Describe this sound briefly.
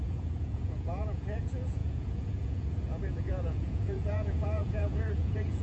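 Drag race cars' engines revving in short separate clips.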